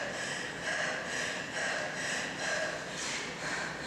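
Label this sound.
breathing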